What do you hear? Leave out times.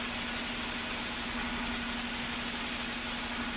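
Large sawmill band saw running steadily with a constant hum while a jackfruit log is fed through the blade.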